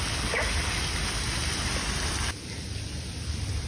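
Steady splashing rush of a pond fountain, with low wind rumble on the microphone. About two and a half seconds in it cuts abruptly to a duller outdoor rumble without the water hiss.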